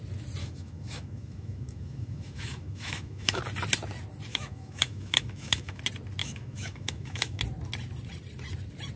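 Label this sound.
fishing reel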